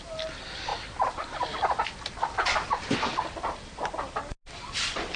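Domestic chickens clucking softly in their pens, mixed with scattered short clicks and taps. The sound drops out for an instant about four and a half seconds in.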